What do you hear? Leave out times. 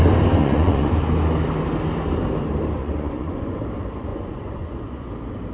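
A motor vehicle passes by over a low background hum.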